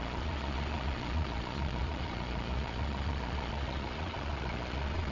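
Mahindra Yuvo Tech+ 575 tractor's diesel engine idling steadily with a low, even rumble.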